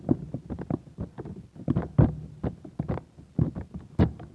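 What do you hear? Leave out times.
Paper wrapped around a live microphone crackling and ticking as it slowly relaxes and unfolds, each small movement amplified into a sharp irregular click.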